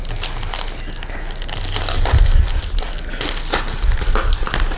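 Plastic bubble mailer crinkling and rustling as a hand handles it, with irregular crackles that get busier in the second half.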